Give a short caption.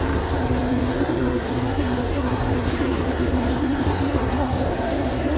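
County tractor's diesel engine and Twose flail hedge trimmer running together: a steady, even machine drone with no pauses or knocks.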